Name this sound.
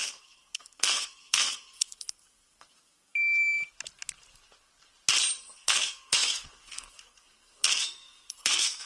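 pistol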